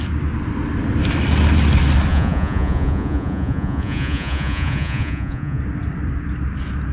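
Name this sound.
fishing reel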